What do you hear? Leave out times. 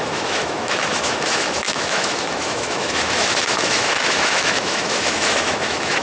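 A small cloth drawstring pouch being handled and opened: the fabric rustles.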